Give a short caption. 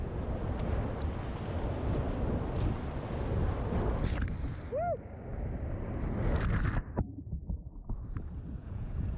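Whitewater rapid crashing and splashing over an inflatable raft, a loud, steady rush of waves with water hitting the camera.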